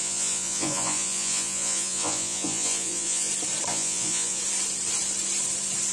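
Okra and onions sizzling in oil in a black nonstick kadai while a wooden spatula stirs them, knocking and scraping against the pan a few times.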